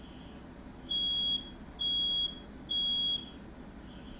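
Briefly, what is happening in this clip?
Smoke alarm sounding its three-beep fire-alarm pattern.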